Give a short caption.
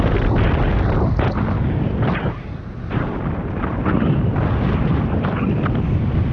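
Wind buffeting the GoPro's microphone in flight.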